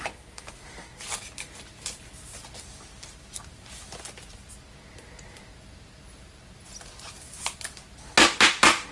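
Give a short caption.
Trading cards and card packs being handled on a desk: faint rustles and light clicks.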